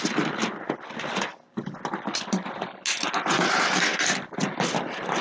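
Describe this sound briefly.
Cardboard box flaps being pulled open and rubbed against each other, in irregular scraping and rustling bursts.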